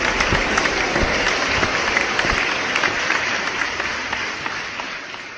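Audience applauding, a dense patter of many hands, fading out over the last couple of seconds.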